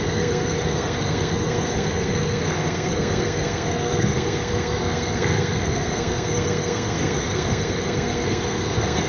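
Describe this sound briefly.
A steady mechanical hum with two constant tones over a background rumble.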